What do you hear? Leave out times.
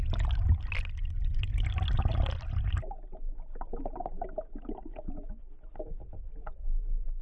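Water rushing and churning against a GoPro camera held just under the river's surface, with a heavy low rumble.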